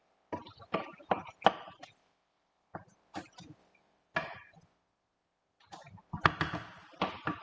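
Wooden spoon knocking and scraping against a stone-coated frying pan while stirring a thick stew of potatoes and chicken offal, in short clusters of sharp knocks with silent gaps between, growing denser near the end.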